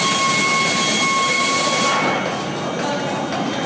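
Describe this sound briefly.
Non-woven sheet cutting machine running.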